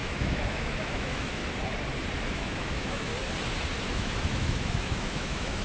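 Strong wind and the roar of a waterfall: a steady, even rushing noise, with gusts buffeting the microphone in a low, uneven rumble.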